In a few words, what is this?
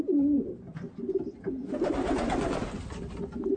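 pigeon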